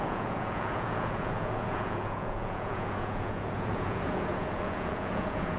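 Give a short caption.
Airbus A380's four Engine Alliance GP7200 turbofans running at taxi power as the jet rolls slowly past.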